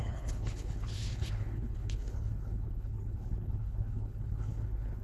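Car engine idling, heard from inside the cabin as a steady low hum, with a few faint clicks of handling in the first couple of seconds.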